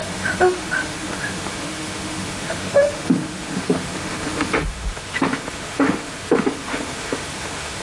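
A boy crying quietly: a few short whimpers, then a run of short falling sobs and sniffles about halfway through. All of it sits over the steady hiss and buzz of an early-1930s optical film soundtrack.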